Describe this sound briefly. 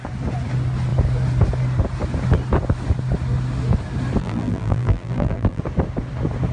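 Motorboat engine running with a low steady hum, under heavy wind buffeting the microphone and water splashing against the hull.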